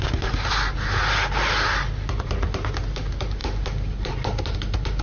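Fingers rubbing and tapping on a paper sketchbook page, quietly. There is a soft rub from about a half to one and a half seconds in, then many light clicks and scratches.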